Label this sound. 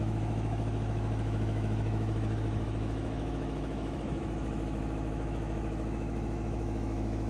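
travel lift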